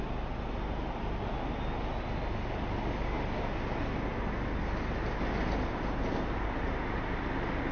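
Steady road and traffic noise of a car driving through city streets, a low, even rumble with no distinct events.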